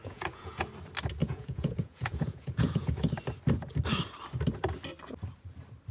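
Irregular clicks, knocks and thuds of a Wagner Control Pro paint sprayer being handled and laid on its side while the bolts on its underside are unscrewed, with one sharper knock about the middle.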